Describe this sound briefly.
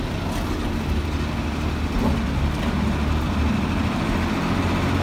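Mercedes-Benz 366 diesel engine of a DINA CATOSA Sansón bus running as the bus travels.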